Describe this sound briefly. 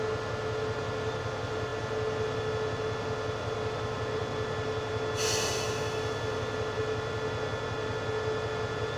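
SRT CDA5B1 diesel-electric locomotive idling at a standstill: a steady engine hum with a constant whine.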